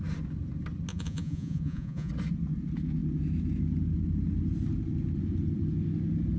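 Low engine rumble of a loud pickup truck, slowly growing louder as it approaches. A short run of sharp clicks comes about half a second in.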